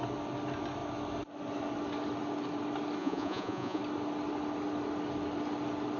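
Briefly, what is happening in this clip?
Battered sweet potato sticks sizzling and bubbling in hot oil, with a few scattered crackles, over a steady hum from the induction cooktop.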